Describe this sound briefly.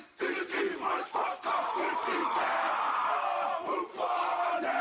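A group of men performing a Māori haka, chanting and shouting the words in unison in short, forceful phrases.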